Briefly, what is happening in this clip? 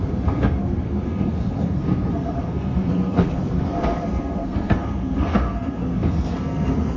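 Passenger coaches rolling past on jointed track.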